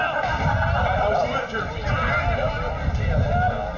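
Distant voices shouting and calling across an open football ground as players contest the ball and tackle, over a low rumble.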